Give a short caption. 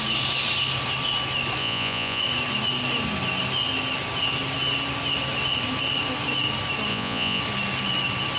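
Night insect chorus of crickets and other insects calling steadily: a high continuous buzz with a rapidly pulsing trill beneath it.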